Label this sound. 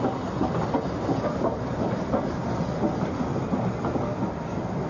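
train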